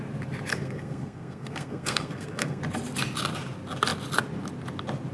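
Irregular small clicks and rustles from a Hasselblad film insert being handled as the take-up spool is turned by hand, winding on the 120 roll film's paper backing to take up the tension.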